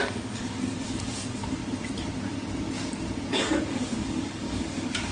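Steady low hum under a few short coughs, near the start and again about three and a half seconds in.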